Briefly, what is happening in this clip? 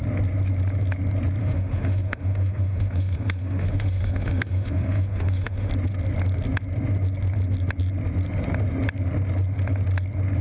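Steady low rumble of a bicycle ride on wet pavement, picked up through a seat-post-mounted GoPro Hero 2: road and tyre vibration with wind noise, broken by scattered sharp clicks.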